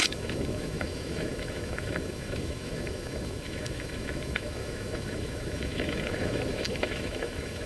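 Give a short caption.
Mountain bike rolling over a dirt and gravel trail: a steady low rumble from the tyres and ride, with scattered clicks and knocks from the bike over bumps.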